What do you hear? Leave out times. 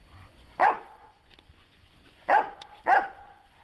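Beauceron barking in single, sharp barks, about twenty of them at an irregular pace.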